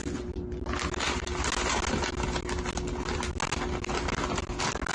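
Plastic packaging of a bag of shiratamako rice flour crinkling and rustling as hands work at it, in irregular crackling bursts.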